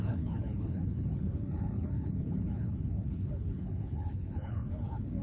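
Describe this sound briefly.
Loud, steady low roar of an airliner cabin in flight, engine and airflow noise, during an emergency approach with passengers braced. Scattered voices of passengers call out and murmur over it.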